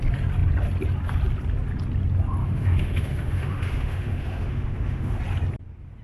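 Boat engine running with a steady low rumble, with some water noise over it; it cuts off abruptly near the end.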